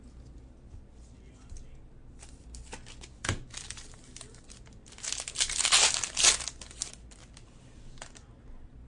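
Foil trading-card pack wrapper being torn open and crinkled, loudest for about a second and a half just past the middle. Light handling clicks and one sharp tick about three seconds in come before it.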